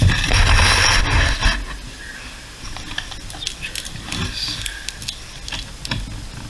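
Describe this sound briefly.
Close handling noise on a wooden desk.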